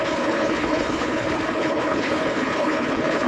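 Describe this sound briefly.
Engine lathe running steadily, its gear train giving a constant whine, while a cutting insert turns a series of narrow grooves into a spinning metal bar to form the barbs of a 1½-inch hose barb fitting.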